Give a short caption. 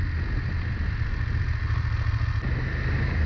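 BMW F 850 GS's parallel-twin engine running steadily as the motorcycle rides over gravel and dirt tracks, with tyre and wind noise. The sound changes abruptly several times where clips are cut together.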